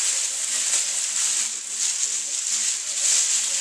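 Clear plastic bag crinkling and rustling right at the microphone as a child handles it: a steady, loud crackling rustle.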